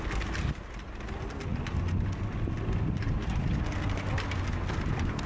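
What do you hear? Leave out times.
Wind buffeting the microphone over a low steady rumble.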